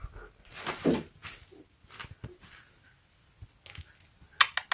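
Young poodle puppies stirring in a litter heap with soft grunts and shuffling, then a quick run of sharp clicks, about eight a second, starting near the end.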